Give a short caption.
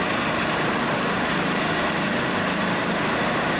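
Eurocopter EC135 twin-turbine helicopter running close by with its rotors turning: a steady, even turbine whine over rotor noise.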